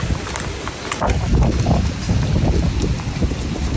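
Wind buffeting the phone's microphone as a rough, uneven low rumble, with a few sharp knocks in about the first second and a half.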